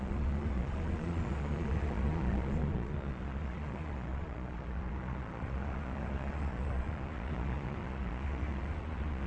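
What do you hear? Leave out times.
Steady street-traffic rumble of passing road vehicles.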